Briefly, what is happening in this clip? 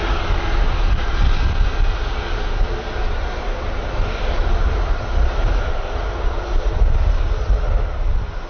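Boeing 737 MAX 8's CFM LEAP-1B jet engines running at taxi power as the airliner taxis past, a steady whine over a rushing noise.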